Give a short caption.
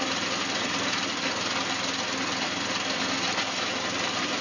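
Brand-new Predator 212cc single-cylinder OHV engine (a Honda clone) running steadily on a snowblower, just started on the first pull and not yet broken in.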